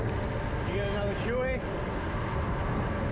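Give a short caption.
Wind rushing over an action camera's microphone while cycling along a road.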